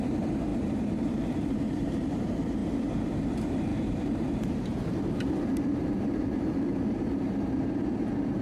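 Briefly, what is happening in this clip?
Airbus A320 cabin noise on approach: the jet engines and rushing air heard from a window seat as a steady, low-pitched drone.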